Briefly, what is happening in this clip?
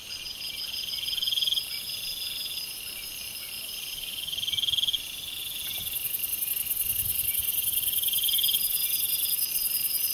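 Night-time chorus of calling insects or frogs.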